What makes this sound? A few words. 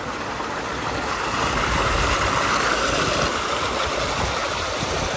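running water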